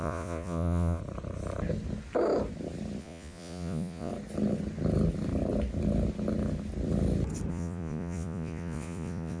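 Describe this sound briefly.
Maine Coon kitten purring steadily.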